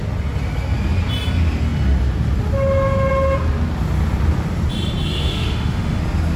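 A vehicle horn sounds once for about a second near the middle, over a steady low road-traffic rumble. Fainter, higher-pitched horn toots come before and after it.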